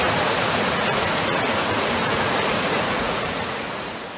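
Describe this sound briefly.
Mountain creek rushing over rocks and small cascades.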